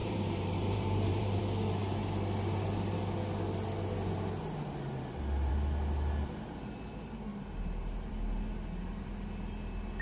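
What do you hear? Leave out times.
Heavy diesel engine of construction machinery running steadily.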